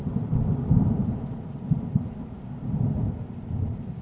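Low rolling rumble of thunder, swelling and fading several times.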